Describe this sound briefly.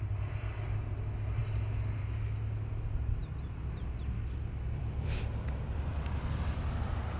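Vehicle engine running steadily on the road, heard from the moving vehicle.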